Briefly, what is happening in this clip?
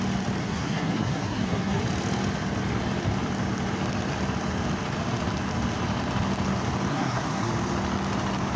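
Heavy diesel tanker truck engine idling steadily close by, over a continuous background hiss of traffic on a wet road.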